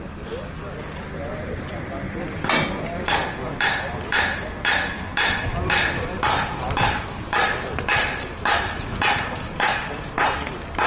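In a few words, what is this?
footsteps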